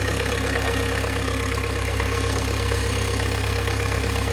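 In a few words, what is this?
diesel engine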